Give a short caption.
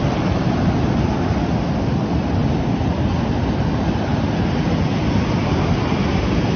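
Ocean surf on a sandy beach.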